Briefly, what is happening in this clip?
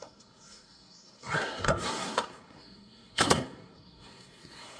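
Ratchet wrench and socket turning the engine's sump drain plug: scattered metallic clicks and knocks.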